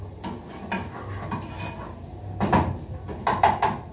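Metal cookware clinking and knocking on the stovetop as the pans are handled and the sautéing grated carrots are stirred. A few light knocks come first, then two louder bursts of ringing metallic clanks in the second half.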